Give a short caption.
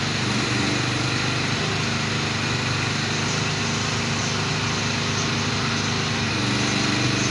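The 13.5 hp Briggs & Stratton engine of a 2023 MIVA VA13C mini excavator running steadily at rest.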